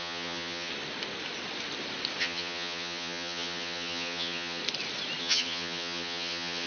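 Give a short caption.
Bacon frying in a pan, the fat sizzling steadily with scattered sharp pops.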